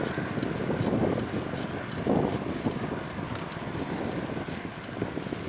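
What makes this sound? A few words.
wind noise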